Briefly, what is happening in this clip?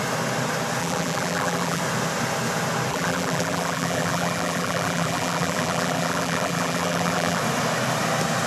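Combine harvester's diesel engine and threshing machinery running steadily while harvesting barley, growing gradually louder as the machine comes closer.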